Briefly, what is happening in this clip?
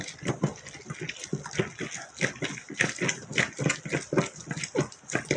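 Orange halves twisted and pressed by hand on a stainless steel citrus reamer: a rapid, irregular run of wet squelching and squishing as the fruit is ground against the ridged cone.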